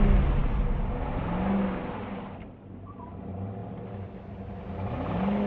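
Chevrolet plow pickup's engine revving up and easing off twice as the truck tries to pull out of deep snow, with a loud rushing hiss that drops away about halfway through.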